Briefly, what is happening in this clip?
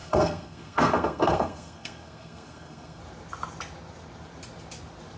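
Pots and kitchen utensils clattering.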